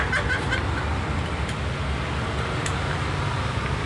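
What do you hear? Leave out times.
Steady low rumble of motor traffic.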